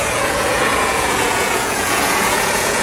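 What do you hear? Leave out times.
Brazing torch burning with a steady hiss as a filter drier is brazed into the copper refrigerant line.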